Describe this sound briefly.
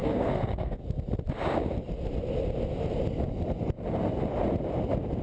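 Longboard wheels rolling fast on asphalt during a downhill run: a steady rolling rumble mixed with wind rushing over the microphone.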